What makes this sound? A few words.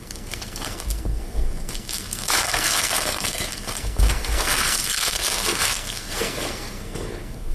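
card pack wrapper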